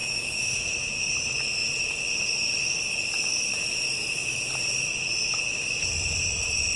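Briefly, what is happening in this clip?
Night chorus of crickets and other insects.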